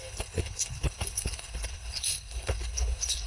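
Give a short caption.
Side cutters snipping the excess tail off a plastic zip tie on a rubber hose.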